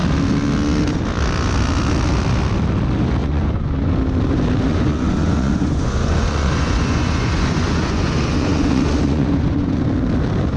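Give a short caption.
A 2018 KTM 690 Duke's single-cylinder engine running on the road, its pitch rising and falling repeatedly as the throttle opens and closes, with heavy wind rush over it.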